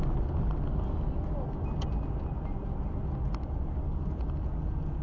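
Steady low rumble of a car driving at road speed, heard from inside the cabin through a dashcam microphone, with a few faint clicks.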